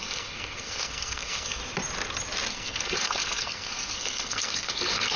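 Water running and trickling from a garden hose as something is rinsed by hand, with one sharp click about two seconds in.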